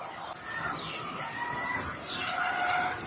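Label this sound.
chicken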